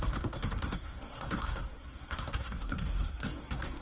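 Typing on a computer keyboard: quick, irregular runs of key clicks with a couple of short pauses.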